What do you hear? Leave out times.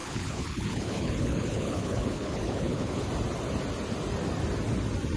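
Rough sea surf breaking and washing up a dark sand beach, a steady rush of water with wind buffeting the microphone.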